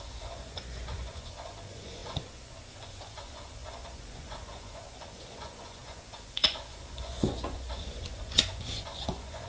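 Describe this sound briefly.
Sparse, irregular light clicks and taps from handling small nail-stamping tools (stamper, plate and polish bottles), about six in all.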